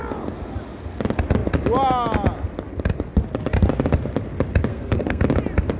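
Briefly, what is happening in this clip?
A fireworks display: aerial shells launching and bursting in quick, continuous succession, with bangs and crackling all through. Crowd voices sound under the explosions.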